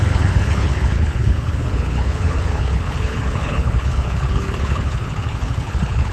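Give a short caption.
Street traffic, a steady low rumble of passing vehicles.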